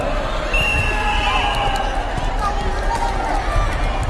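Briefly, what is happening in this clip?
Women's air volleyball rally: players' high-pitched voices calling out in short shouts again and again, with the light ball being struck now and then.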